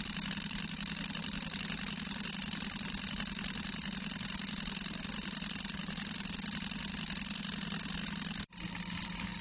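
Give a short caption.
Small air-cooled metal Stirling engine running steadily over an alcohol burner, its flywheel and propeller fan spinning.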